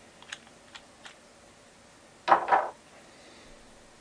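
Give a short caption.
Small hard clicks from handling a UV lamp or torch at a fly-tying bench: a few light clicks.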